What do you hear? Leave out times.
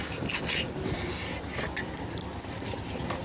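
Kitchen knife slicing scoring cuts into a whole raw chicken on a steel plate: soft scraping strokes of the blade through the skin and flesh, with small scattered clicks.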